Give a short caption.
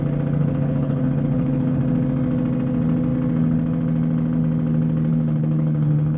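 International 9400 truck's diesel engine running steadily under load, heard inside the cab.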